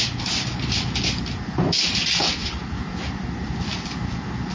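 Handling noises from food preparation on aluminium foil: a sharp crackle at the start and two more about two seconds in, with lighter crinkling and tapping in between, as pieces of butter are placed on the trout.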